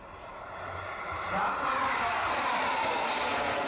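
Model jet turbine of a radio-controlled F-104S Starfighter passing fast overhead: a rush and whine that grows louder over the first second and a half, then stays loud with its pitch falling as the jet goes by.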